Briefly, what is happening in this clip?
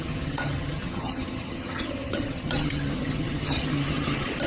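Metal fork stirring mashed potato and cornstarch in a glass bowl, clinking against the glass several times.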